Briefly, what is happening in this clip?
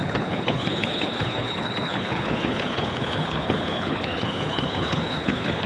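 Rapid, even hoofbeats of a Colombian Paso Fino mare moving in the trocha gait on the show track, over a steady background hum, with thin high tones wavering above.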